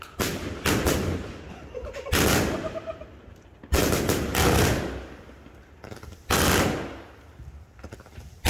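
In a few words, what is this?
firework cake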